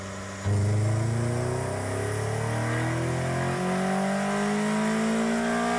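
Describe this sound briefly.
Toyota Celica ST202's 2.0-litre 3S-GE four-cylinder engine, with a de-catted stainless custom exhaust, running on a rolling-road dyno.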